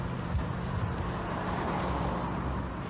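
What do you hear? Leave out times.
A motor vehicle engine running steadily.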